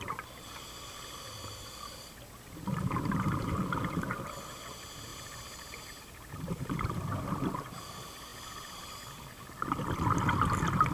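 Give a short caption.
Scuba diver breathing through a regulator underwater: a hissing inhale.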